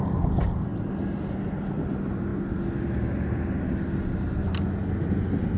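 Steady low mechanical hum over a light rushing noise, with one short sharp click near the end.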